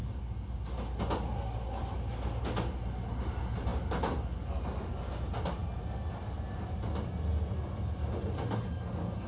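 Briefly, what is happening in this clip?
Hankyu 1300-series electric train running between stations, heard from inside the car: a steady low rumble of wheels on rail.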